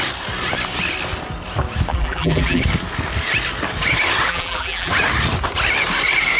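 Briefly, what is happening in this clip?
Electric Kyosho Optima RC buggy running on a dirt track: a high-pitched motor and drivetrain whine with tyres scrabbling on loose dirt. It swells and fades several times as the throttle changes and the car passes nearer and farther.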